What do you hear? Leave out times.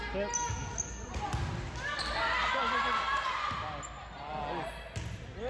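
Volleyballs being struck during play on a hardwood gym court, with players and spectators calling out and talking, all echoing around the hall.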